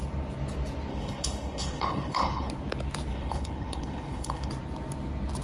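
Scattered light clicks and taps of a hard plastic toy egg capsule being handled on a stone countertop, with a few sharper knocks about two to three seconds in.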